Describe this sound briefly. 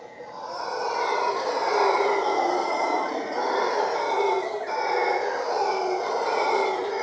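Mantled howler monkeys howling in a long, continuous chorus.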